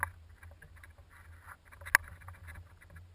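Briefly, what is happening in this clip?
Handling noise from a camera mounted on an Airrow bow: rustling, scraping and small knocks as the bow is carried and handled, in three long stretches with short pauses between.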